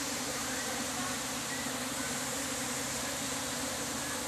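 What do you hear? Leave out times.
Steady buzzing hum of a swarm of light-show drones flying overhead.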